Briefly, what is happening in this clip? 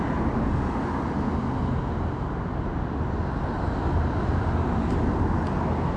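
Steady road traffic noise, a continuous rumble and hiss of passing cars.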